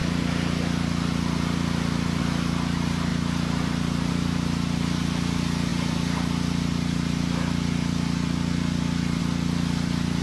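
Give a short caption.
Pressure washer running steadily at a constant pitch, with the hiss of its spray from the wand.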